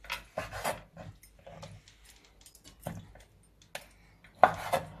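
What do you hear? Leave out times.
Kitchen knife knocking and scraping on a wooden cutting board, with some clatter of dishes.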